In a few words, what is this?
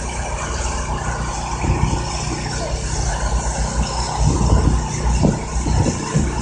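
truck engine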